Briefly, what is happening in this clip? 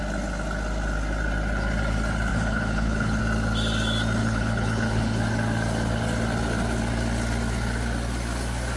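Heavy diesel machinery engine running steadily.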